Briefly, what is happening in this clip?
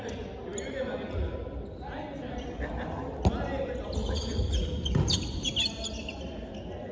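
Players shouting and calling out during a dodgeball game, with a rubber ball smacking and bouncing on the wooden gym floor a few times, all echoing around a large hall.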